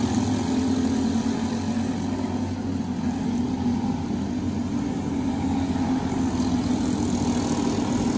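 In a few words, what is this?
kart engine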